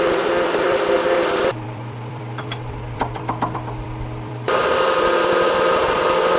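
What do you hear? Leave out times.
Bench milling machine running.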